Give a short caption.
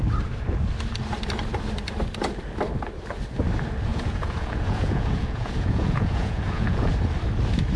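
Wind buffeting the microphone over the rumble of a Trek Stache hardtail's plus-size tyres rolling on dirt singletrack, with the bike rattling and knocking over bumps.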